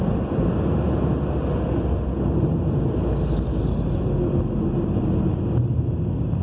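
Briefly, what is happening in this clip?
Steady road and engine noise of a moving car, heard from inside the cabin: a continuous low rumble of tyres on asphalt with the engine droning underneath.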